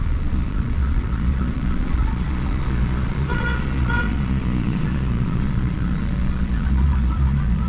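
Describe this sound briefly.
City street traffic: a steady low rumble of vehicle engines.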